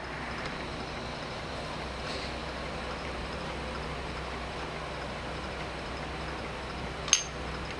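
Steady workshop background hum, with one sharp metallic clink near the end as an aluminium articulating jaw is handled against the steel vise.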